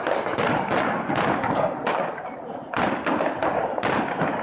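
Fireworks going off across a city: a dense, irregular run of bangs and pops over a continuous crackle. The loudest bangs come about a second in, at three seconds and at four seconds.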